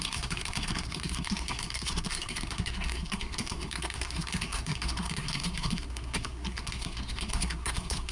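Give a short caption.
Fast, continuous typing on a Keychron K3 low-profile mechanical keyboard with Keychron low-profile optical White switches: a dense, irregular run of key clacks, a little rattly.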